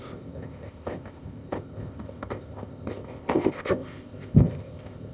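Handling noises from hands moving gear and an RC truck's chassis: scattered soft clicks and rustles, then a cluster of sharp knocks and rattles past the middle, the loudest a low thump near the end.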